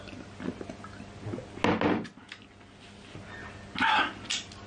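A man drinking water from a glass in a few quiet swallows, then a sharp knock just before two seconds in as the glass is set down. A short breathy sound about four seconds in, and a few small clicks near the end.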